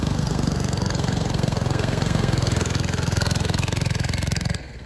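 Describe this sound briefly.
Small single-cylinder 196cc diesel engine on a go-kart running under load as the kart drives through mud and water.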